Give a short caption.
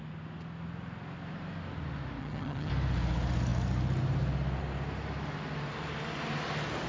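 Road traffic at a junction: cars and vans driving past.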